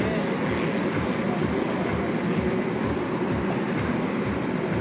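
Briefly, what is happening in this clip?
Single-engine aerobatic propeller plane flying overhead, heard as a steady roar just after its pass, with irregular low thumps underneath.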